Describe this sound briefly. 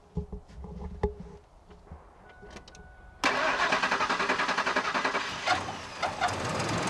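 Ford 5.4-litre V8 being cranked over by its starter after a water pump replacement.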